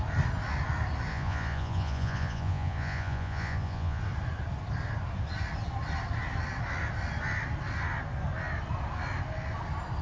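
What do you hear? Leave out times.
Crows cawing again and again in short, irregular calls over a steady low rumble of ambient noise.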